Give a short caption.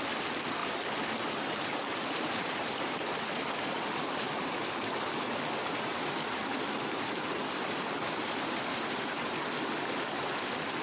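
Small mountain stream rushing over rocks and little cascades, a steady noise of flowing water.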